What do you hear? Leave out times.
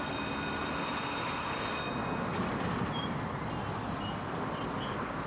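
Roadside traffic noise.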